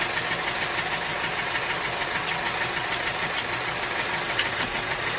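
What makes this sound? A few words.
tractor engine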